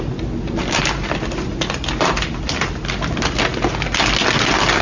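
White plastic bag crinkling as it is handled and opened, in irregular crackles that grow thicker about three and a half seconds in.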